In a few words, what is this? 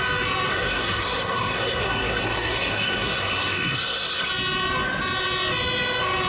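siren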